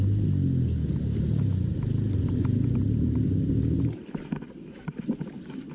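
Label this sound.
mountain bike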